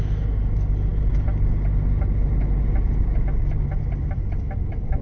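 DAF XF95 truck's diesel engine running under way on a snowy road, heard from inside the cab as a steady low rumble. About a second in, a rapid regular ticking starts, about five ticks a second.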